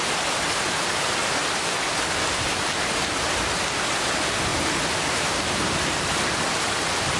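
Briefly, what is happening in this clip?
Steady heavy rain falling on forest foliage, an even hiss with no pauses.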